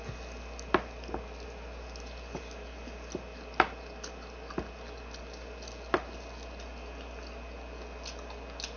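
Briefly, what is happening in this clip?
A person chewing shrimp from a seafood boil.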